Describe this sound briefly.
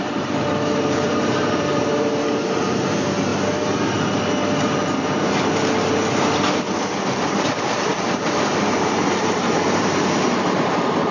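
A heavy diesel engine runs steadily.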